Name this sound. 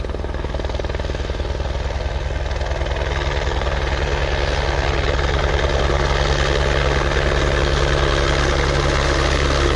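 helicopter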